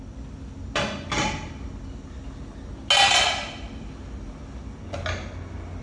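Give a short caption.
Metal cookware clanking as a pot lid and pans are handled and set down: several separate clanks.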